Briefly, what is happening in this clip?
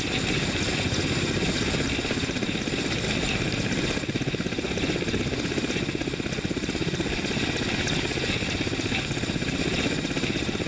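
Mil Mi-8 helicopter's twin turboshaft engines and main rotor running loud and steady as it hovers low and settles onto the ground, a steady high turbine whine over heavy rotor noise.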